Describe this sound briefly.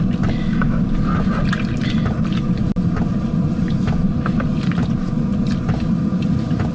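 Water sloshing and splashing in a plastic washing-up bowl as a plastic plate is scrubbed by hand, with small irregular clicks and knocks of the plate against the bowl.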